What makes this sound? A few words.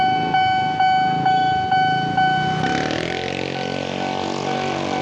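crossing bell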